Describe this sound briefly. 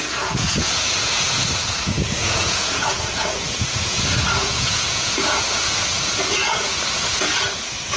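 Raw chicken pieces sizzling in hot oil on a large iron tawa, with a metal spatula scraping and clicking against the pan as the meat is stirred.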